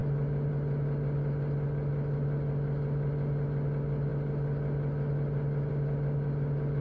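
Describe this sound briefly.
Caterpillar D6H bulldozer's six-cylinder diesel engine idling steadily.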